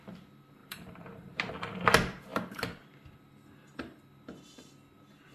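A switched-off Starcrest stand mixer being handled: a series of plastic and metal clicks and knocks as the speed knob is turned and the tilt head is unlatched and raised, with a dense clatter about two seconds in.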